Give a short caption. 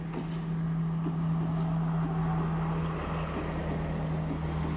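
Sri Lanka Railways Class S12 diesel multiple unit passing close by. The diesel engine of the leading power car hums steadily as it draws near and goes past.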